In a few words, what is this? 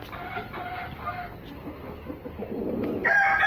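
rooster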